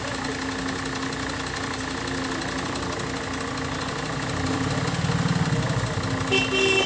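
A steady engine-like machine hum runs under the window. About five seconds in a low rapid rattle rises over it, and a short louder clatter follows near the end.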